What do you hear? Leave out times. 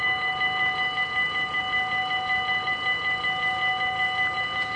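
Dutch level-crossing warning bells ringing fast and steadily with several high, clear tones, the sign that the crossing is closed and a train is coming.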